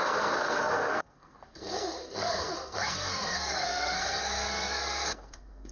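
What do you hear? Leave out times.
Power drill boring into a cast metal faceplate in two runs.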